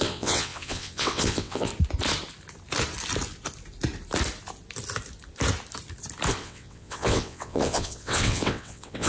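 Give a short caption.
Slime and modelling clay squeezed and pressed by hand.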